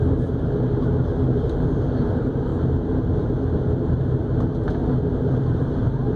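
ATR 42-500 turboprop's engine and six-blade propeller droning steadily, heard from inside the cabin next to the propeller, with a low steady hum under a rushing noise.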